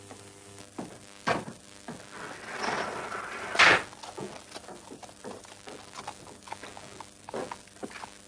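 A small door shut with one loud thump about three and a half seconds in, right after a short scrape, amid light footsteps and scattered knocks.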